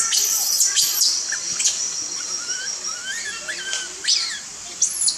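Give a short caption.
High-pitched animal chirps.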